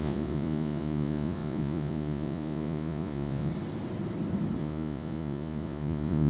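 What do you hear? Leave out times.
Steady road noise inside a moving car's cabin: a low rumble of tyres and engine.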